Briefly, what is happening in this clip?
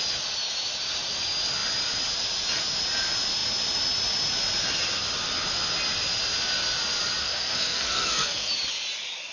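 Handheld corded circular saw cutting a wooden board.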